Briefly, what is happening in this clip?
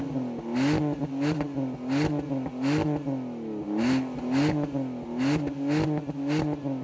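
Car engine revved again and again.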